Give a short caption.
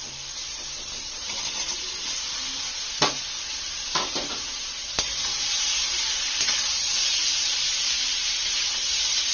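Sliced onions and jackfruit pieces frying in oil in a metal kadhai, sizzling steadily as a metal spatula stirs and scrapes them.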